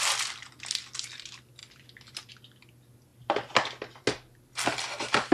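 Packaging being handled as a power adapter is unpacked: crinkling and rustling with short clicks and knocks. It comes in spells: a stretch of rustling at the start, scattered small sounds, then two busier bursts of handling in the second half.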